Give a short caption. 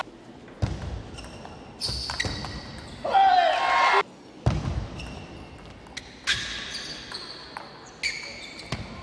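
Table tennis rallies.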